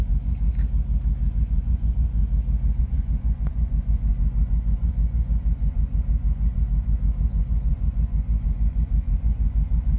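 GM truck engine idling steadily, heard from inside the cab as a low, even throb.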